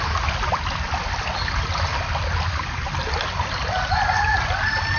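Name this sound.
rooster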